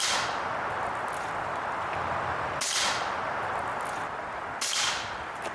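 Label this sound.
air rifle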